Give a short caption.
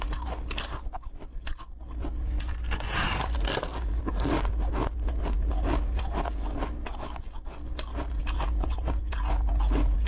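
Close-miked biting and chewing of fluffy white frost ice: dense, crackling crunches throughout, with a few louder bites along the way, over a steady low hum.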